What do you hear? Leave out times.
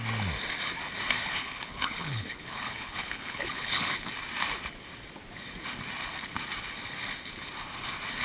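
Kayak paddling: a double-bladed paddle dipping and pulling through calm water.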